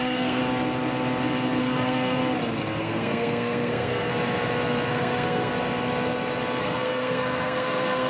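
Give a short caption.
Small personal hovercraft's engine and rear ducted fan running at a steady pitch.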